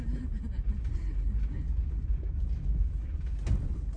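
Low rumble of a light-truck camper rolling slowly down a steep, rough lane, heard from inside the cab, with creaks from the camper body and a sharp knock near the end.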